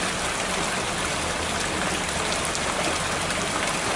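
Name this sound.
rain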